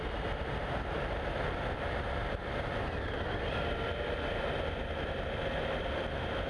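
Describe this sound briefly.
Triumph Speed Triple's three-cylinder engine running at a steady cruise while riding, with wind rush on the microphone. The engine note holds steady, shifting only slightly in pitch.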